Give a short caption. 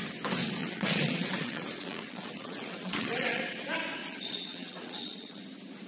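Sounds of a basketball game in a gym: scattered thuds of the ball and short high squeaks, with players' voices in the background.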